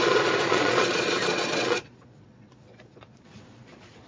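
Drill press running with a Forstner bit boring into a wood blank: a steady motor tone under a rasping cutting noise, lasting about two seconds before it stops suddenly.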